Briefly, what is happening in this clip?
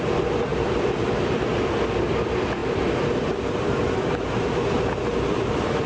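Self-serve car wash vacuum running: a loud, steady rush of air with a steady hum under it.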